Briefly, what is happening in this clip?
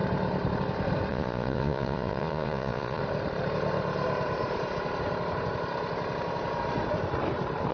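Simar two-wheel garden tractor's engine running steadily under load as it pulls a plough through the soil, with a steady high whine over the engine note.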